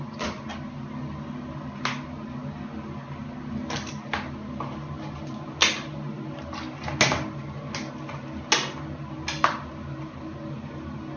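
Stiletto heel pressing and punching into an orange on a tile floor: a scattered series of sharp clicks and cracks, the loudest in the second half.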